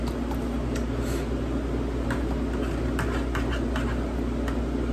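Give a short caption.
Steady low hum in a small room, with a few sharp clicks and taps of metal utensils against an aluminium foil roasting pan.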